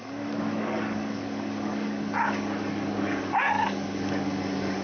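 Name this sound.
dog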